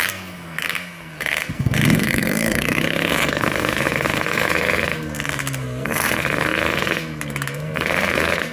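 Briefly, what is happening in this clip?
Yamaha RX-King two-stroke motorcycle engine revved in about half a dozen short throttle blips.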